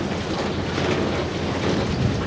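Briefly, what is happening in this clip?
Wind buffeting the microphone: a steady rumbling rush with a few faint clicks.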